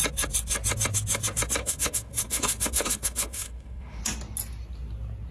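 Socket ratchet clicking as a bracket bolt is tightened: a fast, even run of clicks, about eight a second, for three and a half seconds, then a few single clicks.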